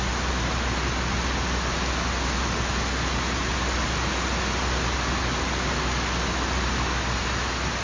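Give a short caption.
Steady low drone of a propeller biplane's engine under a dense hiss of rain.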